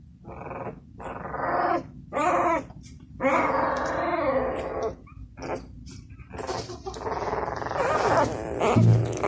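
Six-day-old Labrador puppies whimpering and squeaking in a run of short, wavering cries, with a thump near the end.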